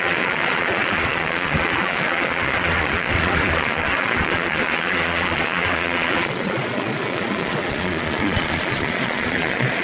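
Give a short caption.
River water rushing steadily.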